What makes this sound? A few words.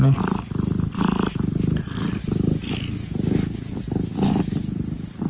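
cat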